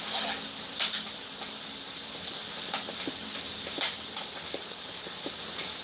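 Steady sizzling hiss from the stovetop pans, with a handful of sharp metal clinks as a utensil stirs and scrapes garlic mashed potatoes in a pot. The loudest clink comes near the end.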